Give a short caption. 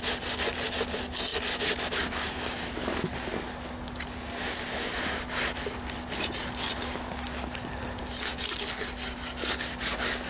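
Large knife cutting up a whole raw chicken on a wooden board: rasping slicing strokes through skin and joints, with many short sharp clicks as the blade works through the bird and knocks the board.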